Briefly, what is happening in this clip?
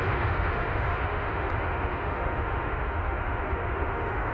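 United Boeing 737 jet airliner landing and rolling out on the runway.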